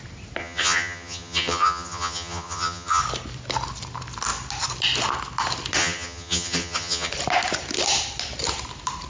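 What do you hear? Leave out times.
Hands squeezing blue glitter slime out of a plastic cup and kneading it: scattered sticky clicks, pops and crackles.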